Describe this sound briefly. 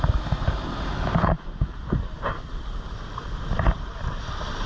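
Surf washing in over a sandy beach.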